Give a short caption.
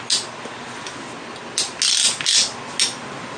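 Sharp metal clicks and brief ratcheting from a Pittsburgh torque wrench and 15/16 socket being fitted onto a cam gear bolt.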